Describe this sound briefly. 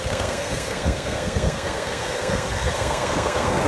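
Wind buffeting the microphone of a camera carried on a moving bicycle, over city traffic noise.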